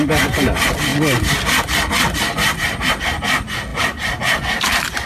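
Hand saw cutting through wood in quick, even back-and-forth strokes, about four or five a second.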